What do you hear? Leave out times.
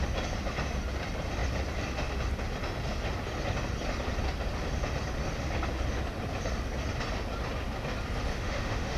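Freight train of double-stack container cars rolling across a tall wooden trestle: a steady low rumble of steel wheels on the rails, with an occasional clack.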